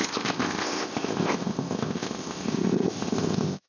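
Domestic cat purring close to the microphone, a low rumble of rapid pulses that cuts off suddenly near the end.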